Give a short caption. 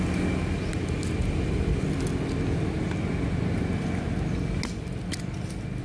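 Scattered sharp clicks and cracks of seed shells as a monkey eats at close range.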